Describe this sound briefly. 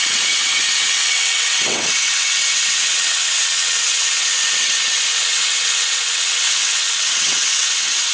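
Electric angle grinder clamped in a bench vise, running steadily as a metal bracket is pressed against its disc to chamfer the edges: a continuous high grinding hiss over the motor's steady hum, with a few brief dull knocks.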